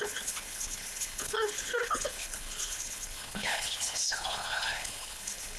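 A woman whispering softly to herself in a few short bursts, with quiet room noise between them.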